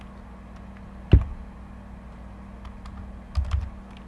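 Computer keyboard typing: one sharp keystroke about a second in and a quick cluster of keystrokes near the end, with a few fainter taps between, over a faint steady hum.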